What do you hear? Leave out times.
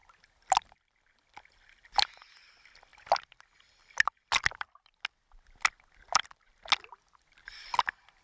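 Small sea waves sloshing and slapping against a camera floating at the waterline: irregular sharp splashes and slaps.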